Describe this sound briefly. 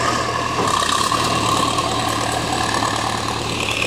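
John Deere 440 cable skidder's diesel engine running steadily as the machine is maneuvered.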